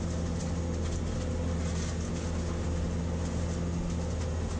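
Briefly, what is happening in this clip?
New Holland grape harvester running steadily as it works along a vine row, heard from inside the cab: a constant heavy engine and machinery drone with a strong low hum and a few steady tones above it.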